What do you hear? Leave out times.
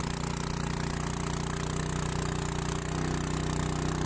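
Engine-driven motor pump running steadily, pumping water through an injector mixer whose suction hose draws in drilling-fluid polymer from a bucket.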